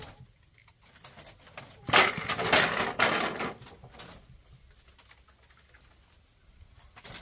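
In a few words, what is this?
chicken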